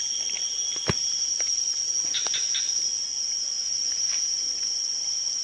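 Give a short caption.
Steady, high-pitched chirring of forest insects.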